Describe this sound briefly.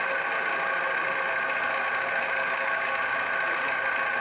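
Cleaver chopping chicken on a plastic cutting board: five sharp chops at uneven gaps over a steady machine hum like a running motor.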